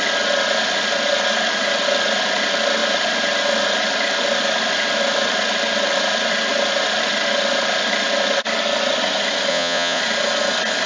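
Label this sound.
milling machine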